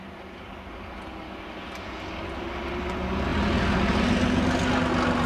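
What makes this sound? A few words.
diesel locomotive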